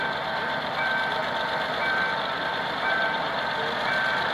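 Level-crossing warning beeper sounding about once a second, over the steady running of a GM G-22W diesel locomotive's engine as the passenger train pulls away.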